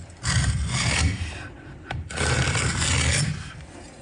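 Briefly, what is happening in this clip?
A height gauge's steel scriber scratching a centre line along a knife blade's edge as the gauge slides across a granite surface plate.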